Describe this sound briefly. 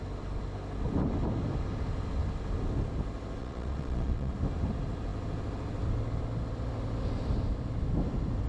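2020 Subaru Outback driving slowly over rough dirt trails, its engine running steadily with the note shifting now and then. It is heard from outside the car, with some wind on the microphone.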